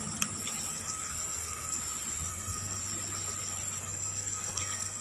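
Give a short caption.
Steady chorus of insects: several high, unbroken trills, one with a fast pulse, layered together.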